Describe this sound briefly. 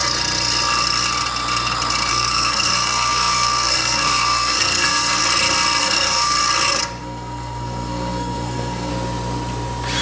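Bench grinder running while a steel part for a brake master cylinder is held against the wheel and ground down: a steady, high grinding rasp over the motor's hum.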